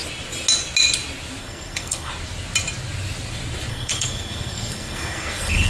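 A metal spoon clinking against a bowl while stirring sauce: scattered light clinks, with two sharp, louder ones about half a second in.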